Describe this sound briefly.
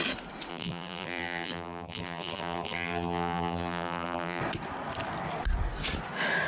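Ice axe picks swung and driven into waterfall ice: a run of sharp, irregular strikes and chipping, some coming in quick clusters.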